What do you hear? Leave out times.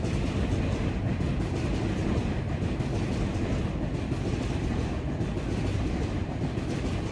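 New York City Subway Flushing Line (7) train of R188 cars running through an elevated station, a loud, steady rumble of wheels on rail.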